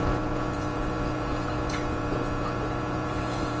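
Steady low electrical mains hum, with one faint click about two seconds in.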